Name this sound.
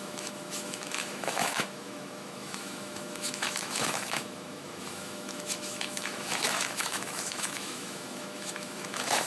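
binder pages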